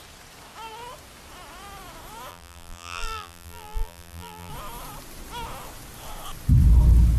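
Soundtrack of a steady rain-like hiss under a voice wailing in rising and falling cries. About six and a half seconds in, a deep boom hit, the loudest sound, fades over about a second.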